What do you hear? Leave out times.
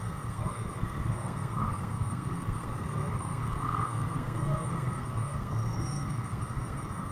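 Steady low rumble of engines and traffic, with no distinct events.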